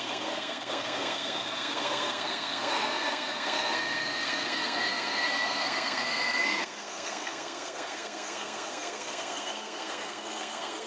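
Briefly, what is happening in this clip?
Helicopter turboshaft engines starting on a ground function test: a steady high whine.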